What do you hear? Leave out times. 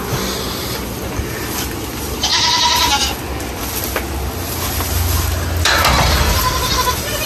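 Goat kids bleating.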